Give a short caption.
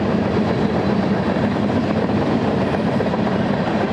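Freight cars of a mixed freight train (tank cars, boxcars and hoppers) rolling past: a steady, loud rumble of steel wheels on the rails, with a constant low hum under it.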